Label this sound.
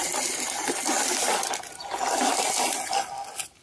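toy truck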